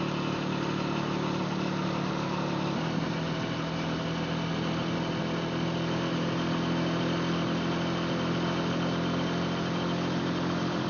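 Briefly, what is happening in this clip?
Honda 125 single-cylinder motorcycle engine running steadily under way.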